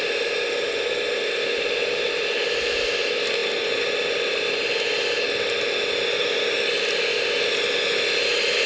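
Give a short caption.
Small electric suction unit of a scale model suction excavator running steadily, a whining fan with a hiss of air and soil being drawn in through its hose.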